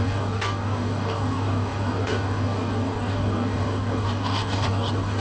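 Steady low electrical hum, with two sharp clicks about a second and a half apart and a quick run of faint ticks later on.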